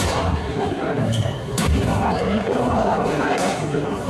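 Badminton rackets hitting a shuttlecock in a rally: three sharp strikes about a second and a half to two seconds apart, with a few short high squeaks between them.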